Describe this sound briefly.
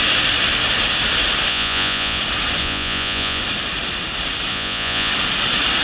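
Wind rushing over the microphone of a camera mounted on a motorcycle riding at road speed.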